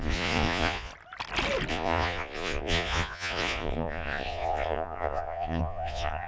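Ice water splashing and gurgling close around the microphone as a body plunges into an ice bath, with a muffled wavering tone over the last two seconds.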